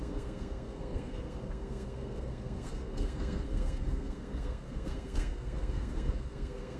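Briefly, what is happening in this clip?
Steady low rumble of wind and road noise from riding an electric kick scooter.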